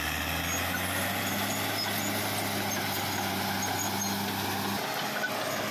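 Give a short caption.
Caterpillar D6R XL bulldozer's diesel engine running steadily.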